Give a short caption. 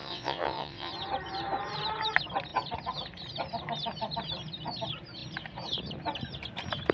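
A flock of young chicks peeping without pause, many short, falling, high-pitched cheeps overlapping, with some lower calls among them. Scattered sharp taps come from beaks pecking feed off a plastic dish.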